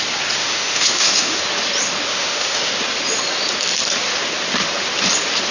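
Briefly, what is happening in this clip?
Steady rush of a small rocky stream under sharp rustling and crackling of long green thatch leaves being handled, in a few quick clusters. A few brief high chirps from birds come in over it.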